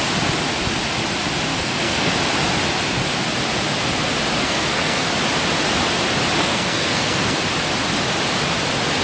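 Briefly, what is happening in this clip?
Fresh water pouring in beneath a partly opened hydraulic sluice gate, churning into foaming rapids. It makes a loud, steady rushing sound.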